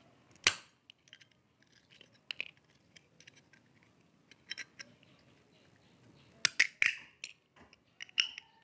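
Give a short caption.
Diagonal side cutters prising and snapping open the black plastic casing of an STK transistor module.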